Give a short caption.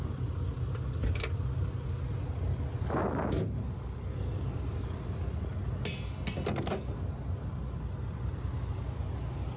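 Combine running steadily in the background, a low continuous rumble, with scattered metal clinks and knocks from hand tools as a bolt is fitted to the header's height-sensor arm.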